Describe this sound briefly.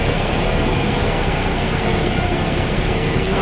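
Jet aircraft on the apron idling, a steady rumble under several steady whining tones.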